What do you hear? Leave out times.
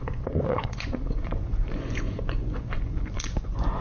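A person biting and chewing crisp, crumbly food with a mouth full, the crunching coming in irregular crackly bites throughout.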